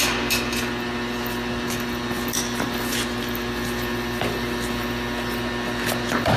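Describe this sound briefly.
Irregular knocks and bangs on insulated cold-room wall panels as workers fit them into place, a few heavier blows with a short ringing tail, over a steady electrical hum.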